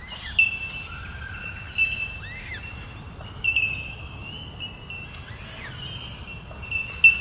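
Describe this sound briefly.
Wild birds calling: short, high chirps repeated over and over.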